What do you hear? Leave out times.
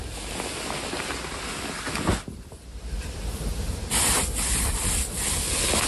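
Hands rubbing and patting a pillow and duvet.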